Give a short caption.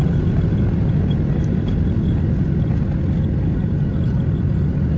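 Cabin noise of a Ryanair Boeing 737 on its take-off roll and climb-out, heard over the wing: a loud, steady rumble of the jet engines at take-off thrust and the wheels on the runway, with a faint high whine from the engine fans.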